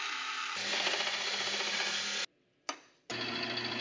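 Vertical bandsaw cutting thin sheet steel: a steady hiss of blade on metal over the machine's hum, growing louder about a second in. It stops abruptly, a single click follows, and then a drill press runs, its bit drilling through the steel sheet.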